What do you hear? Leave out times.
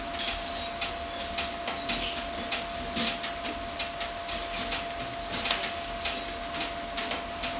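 Split logs burning in a glass-fronted fireplace.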